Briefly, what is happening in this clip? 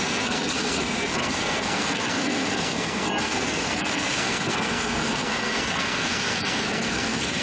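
Passenger train coaches rolling past at close range.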